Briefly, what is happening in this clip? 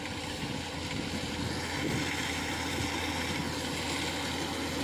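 Kubota DC-105X rice combine harvester running steadily while cutting rice: a constant low engine drone with broad machinery noise.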